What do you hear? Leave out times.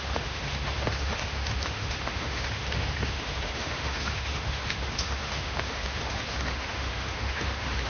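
Steady rain: a continuous hiss of falling rain with individual drops ticking now and then, over a low steady rumble.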